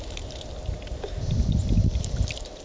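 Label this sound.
pouring water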